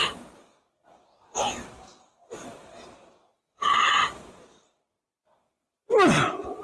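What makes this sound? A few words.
breathing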